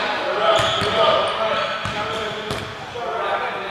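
Basketballs bouncing on a hardwood gym floor, several irregular bounces as players catch and dribble, echoing in a large gym. Players' voices are heard underneath.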